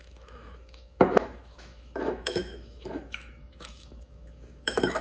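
A few light, separate taps and clicks of cutlery against a plate and small ceramic bowl as matcha cake is cut and served, with soft chewing.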